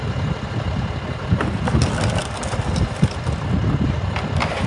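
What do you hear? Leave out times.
Rear-loading garbage truck's diesel engine running at the curb while bins are tipped into its hopper, with repeated clatter and knocks of bins and their contents. Later the clatter thins to a steady engine hum broken by a couple of single sharp bangs.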